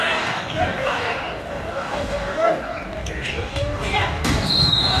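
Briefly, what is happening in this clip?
Volleyball play on an indoor court: the ball struck several times.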